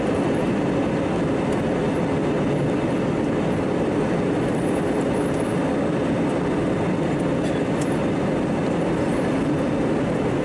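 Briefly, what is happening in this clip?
Steady drone of an Air Asia Airbus A320's jet engines and rushing air heard inside the passenger cabin in flight, even and unbroken, with a few faint steady hums in it.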